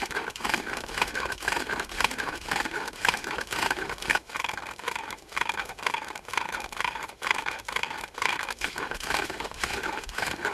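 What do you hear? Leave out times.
Wooden spindle of a pump drill grinding and squeaking in the notch of a wooden hearth board, in quick repeated strokes as the drill is pumped.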